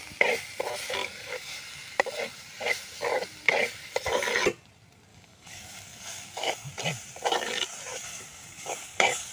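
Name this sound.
stirring spoon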